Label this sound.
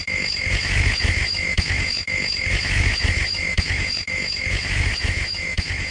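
cricket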